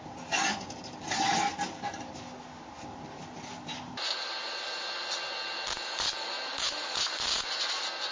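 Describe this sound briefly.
Brief bursts of MIG tack welding and metallic clinks and scrapes of small steel parts on a steel welding table, over a steady hum.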